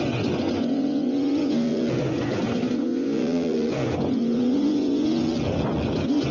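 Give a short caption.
GasGas dirt bike engine revving up and falling back over and over as the throttle is worked on and off along the trail.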